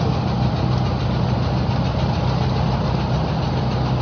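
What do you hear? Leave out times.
An engine idling: a steady low hum that holds unchanged throughout.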